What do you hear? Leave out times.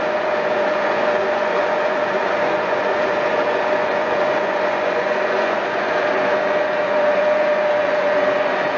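Rockland engine lathe running under power: a steady mechanical hum with a constant whine over it.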